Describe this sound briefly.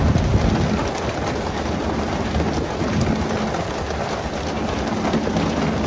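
Steady hiss and splashing of water sprays hitting the sea beside a pole-and-line tuna boat, sounding like heavy rain, with a low engine hum underneath.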